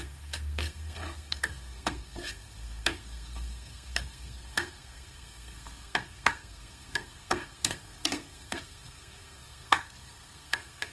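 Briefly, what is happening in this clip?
A metal spoon stirring onion, garlic and green chili frying in butter in a stone-coated wok: irregular sharp clinks and scrapes of the spoon against the pan over a soft sizzle.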